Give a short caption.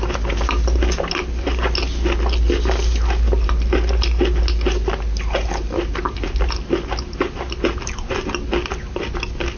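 Close-miked chewing and crunching of frozen ice cream bars with a crumbly coating.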